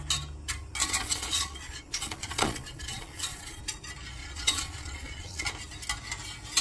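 Wire whisk stirring milk in a stainless steel saucepan, scraping and clinking irregularly against the metal sides and bottom, over a low steady hum.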